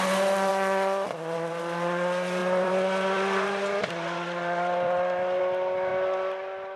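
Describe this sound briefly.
Ford Focus WRC rally car's turbocharged four-cylinder engine under hard acceleration.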